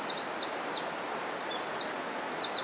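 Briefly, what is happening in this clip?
Steady rush of a mountain stream.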